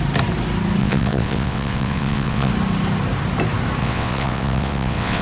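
Avocado halves and pits being handled: a few scattered light clicks and knocks over a low steady hum.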